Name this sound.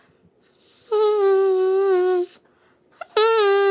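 straw reed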